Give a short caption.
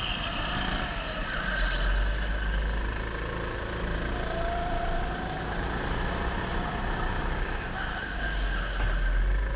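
Go-kart engine heard from the kart itself as it laps the track, its pitch rising and falling again and again as it accelerates out of the corners and backs off into them, over a low rumble.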